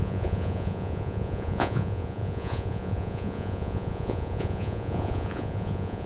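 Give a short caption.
Broth being drunk straight from a metal ramen pot.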